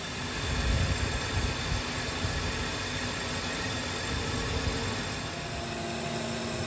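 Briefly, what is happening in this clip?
Metal lathe running, its cutting tool turning the face of a spinning cast brake disc.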